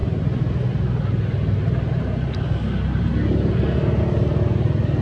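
Steady low rumble of an engine running close by, with a higher engine hum joining it about halfway through.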